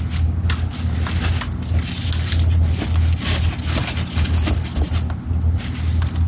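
Gloved hands handling damp cardboard and pressing it into moist worm castings: soft, scattered rustles and crackles, over a steady low hum.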